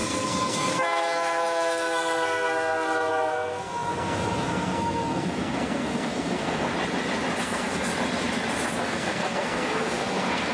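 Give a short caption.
Canadian Pacific diesel freight locomotives approaching, their engines rumbling and growing louder.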